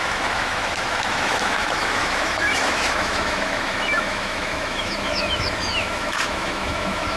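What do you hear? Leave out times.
Outdoor bush ambience.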